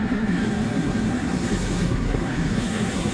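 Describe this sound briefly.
Backhoe loader's diesel engine running, its pitch shifting up and down several times, with knocks and rattles over it.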